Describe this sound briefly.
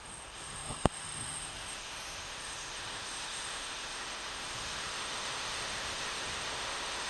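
Trucks passing close by on the street.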